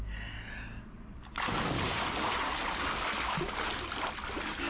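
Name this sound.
water splash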